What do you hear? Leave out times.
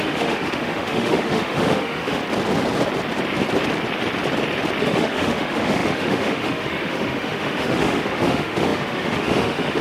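Wind rush buffeting the microphone of a motorcycle cruising at highway speed, a steady loud fluttering noise with the bike's running sounds blended in.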